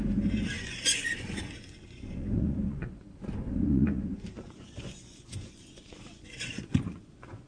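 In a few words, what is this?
car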